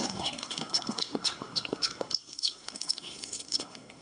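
Fingers peeling the shell off a raw marinated mantis shrimp: a run of short wet clicks and crackles as the shell breaks and pulls away from the flesh, thinning out after about two seconds.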